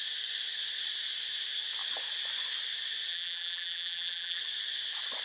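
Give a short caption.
Steady, high-pitched drone of insects, with a few short splashes of water from monkeys swimming.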